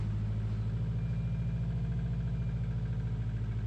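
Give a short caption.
Subaru EJ205 turbocharged 2.0-litre flat-four, a JDM unit newly swapped into a 2002–2005 WRX, idling steadily.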